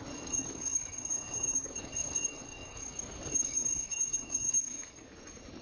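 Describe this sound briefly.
Santa Cruz Heckler mountain bike riding fast down a rough dirt forest trail.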